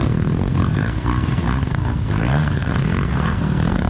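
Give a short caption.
Honda CRF trail bike engines running on a forest trail, the revs rising and falling with the throttle.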